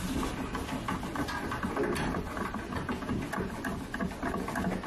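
Phillips screwdriver turning out the screw that holds the fan and blending tube on a gas combi boiler: scattered faint clicks and small metal-on-metal scrapes, one a little sharper about three and a half seconds in.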